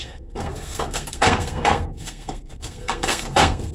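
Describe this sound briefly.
Plastic cling wrap crinkling as it is pulled off a glass baking dish, with several sharp clicks and clinks of a metal utensil knocking against the glass dish as a fish is lifted out.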